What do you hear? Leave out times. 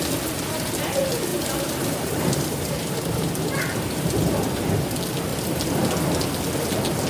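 Heavy rain pouring steadily in a thunderstorm, with many fine drop hits and a low rumble underneath.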